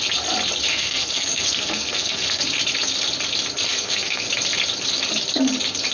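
Chicken pakoras deep-frying in hot oil in a steel kadai, a steady crackling sizzle of nearly finished pakoras. A metal slotted spoon knocks lightly against the pan a few times, the loudest knock near the end.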